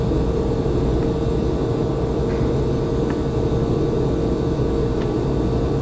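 Steady whirring machine hum with one constant tone, and a few faint clicks.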